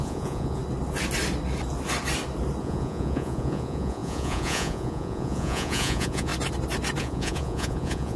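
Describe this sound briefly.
Chef's knife slicing raw pork shoulder into cubes on a wooden cutting board: soft slicing strokes through the meat and many irregular light taps of the blade on the board.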